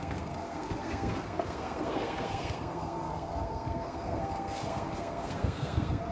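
Steady hum of a boat engine running, with wind buffeting the microphone.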